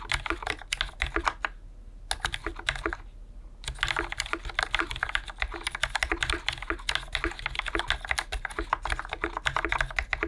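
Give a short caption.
Typing test on an iNETT Square.X 60 polycarbonate mechanical keyboard.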